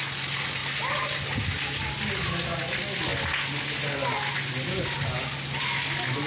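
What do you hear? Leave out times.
Steady hiss of rain falling on a wet paved surface, with young children's shouts and calls over it.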